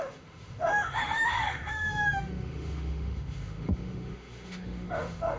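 A rooster crowing once, a long call of about a second and a half that falls at the end, with two shorter calls about five seconds in. A single sharp knock sounds about four seconds in, over a steady low hum.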